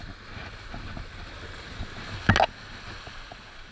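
Waves washing against jetty rocks, with wind rumbling on the microphone, and one sharp knock about two and a half seconds in.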